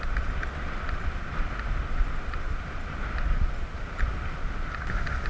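Wind buffeting the microphone of a camera on a moving mountain bike, over the steady rumble of the tyres rolling on a dirt path, with a few faint light clicks.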